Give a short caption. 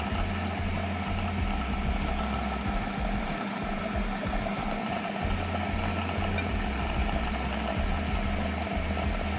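Food processor motor running steadily, its blade whirring through chickpeas as they are puréed into hummus.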